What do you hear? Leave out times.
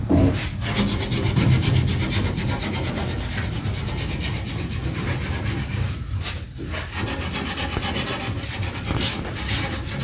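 Continuous rubbing, scraping noise.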